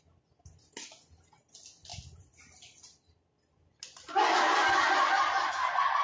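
Plastic shrink-wrap on a cardboard box being picked at by hand in short scratchy crackles. About four seconds in it turns to loud, continuous crinkling and rustling as the wrapped box is handled.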